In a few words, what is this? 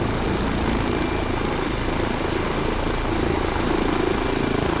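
helicopter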